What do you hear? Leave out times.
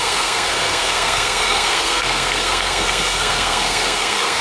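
Firework flower effect on a pole spraying a large burst of sparks.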